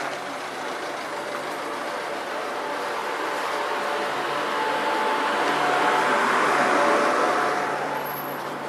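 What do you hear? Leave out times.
A road vehicle passing on a city street.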